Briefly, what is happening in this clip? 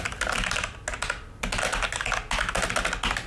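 Typing on a Logitech G413 mechanical keyboard.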